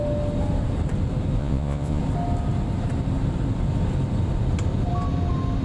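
Jet airliner cabin noise heard from a window seat beside the wing on approach: a loud, steady rush of turbofan engines and airflow. The sound drops out for a moment near the end.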